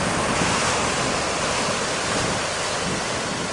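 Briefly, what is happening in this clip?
Sea waves washing in steadily, with wind buffeting the microphone and gradually getting quieter.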